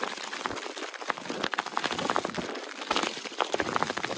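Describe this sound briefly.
Rain falling, with many sharp, irregular drop ticks over a steady hiss.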